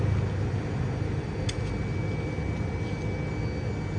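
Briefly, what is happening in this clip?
A steady low rumble, with a few faint clicks scattered through it.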